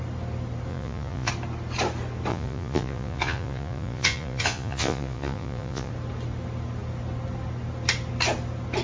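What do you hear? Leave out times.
Metal cooking utensils clinking and scraping against a large steel wok as a mass of rice noodles is tossed, in irregular sharp knocks that come in small clusters, over a steady low hum.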